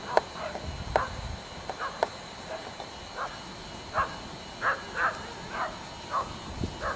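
A run of short animal calls, repeated irregularly about once or twice a second, with a louder low rumble near the end.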